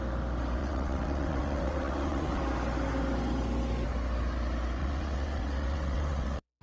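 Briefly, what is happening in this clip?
Diesel engine of a Hyundai Robex 1300W wheeled excavator running with a steady low rumble as the machine drives; after a brief cut to silence, heavy diesel engines run on while the excavator loads soil beside an idling tractor.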